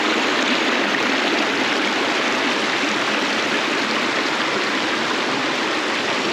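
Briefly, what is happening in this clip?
Steady rush of flowing water from a rocky gorge stream.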